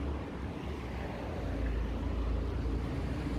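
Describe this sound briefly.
Road traffic.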